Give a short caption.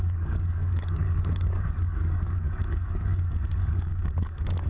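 Bike ridden fast over a rough forest trail.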